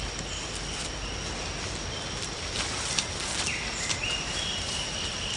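Rainforest ambience: a steady high insect drone, short whistled bird calls (one falling in pitch about three and a half seconds in) and a few faint crackles of footsteps in leaf litter.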